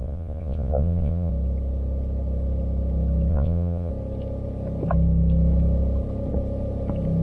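Muffled underwater sound picked up by a submerged camera: a steady low rumble and hum, with a few sharp clicks scattered through.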